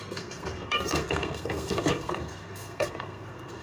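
Wooden spatula stirring chicken in thick gravy in a metal pot, knocking and scraping against the pot's side. A cluster of knocks with a short metallic ring comes about a second in, then single knocks near two and three seconds.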